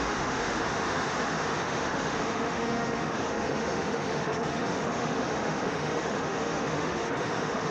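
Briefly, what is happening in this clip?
Steady drone of an airliner cabin in flight: engine and rushing-air noise heard from inside the plane, even and unchanging throughout.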